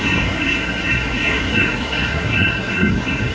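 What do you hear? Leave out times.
Diesel-hauled train approaching in the distance.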